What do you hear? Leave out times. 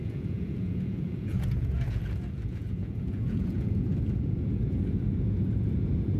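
Low, steady rumble heard inside the cabin of a Boeing 737 airliner rolling along the runway after landing: engine noise and wheels on the concrete.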